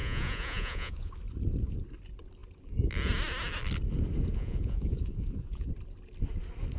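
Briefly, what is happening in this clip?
Wind buffeting a rod-mounted action camera's microphone over lapping lake water, while a baitcasting reel is cranked during a fight with a bass.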